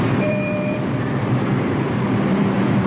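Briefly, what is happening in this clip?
New York subway train braking into a station and coming to a stop, with a steady low motor hum.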